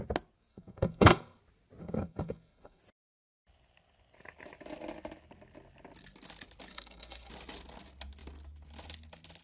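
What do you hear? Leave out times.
Knife blade cutting through a block of soap and its piled shavings.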